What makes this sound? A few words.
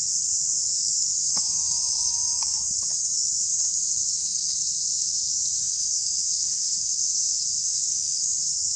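insects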